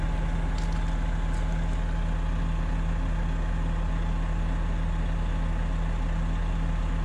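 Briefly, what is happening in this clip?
Heavy-equipment diesel engines idling steadily, an even deep drone that does not change.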